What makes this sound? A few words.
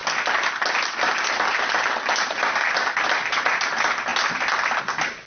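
applause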